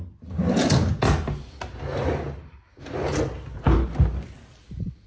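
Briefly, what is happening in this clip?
Kitchen drawers being pulled open and pushed shut several times, sliding on their runners, with a sharp knock a little before the two-thirds mark as one shuts.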